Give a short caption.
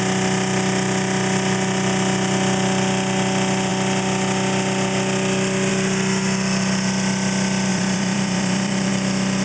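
ReGenX generator test rig spinning at close to 2,000 RPM.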